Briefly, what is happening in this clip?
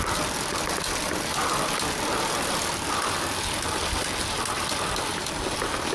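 Road bike riding on asphalt, heard from a camera on the bike: steady rolling and wind noise with scattered light clicks.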